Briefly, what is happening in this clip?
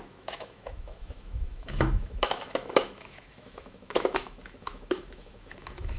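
Plastic parts of a handheld car vacuum cleaner being handled and put back together: a series of light plastic clicks and scrapes as the filter goes into the clear dust cup and the cup is fitted onto the motor body.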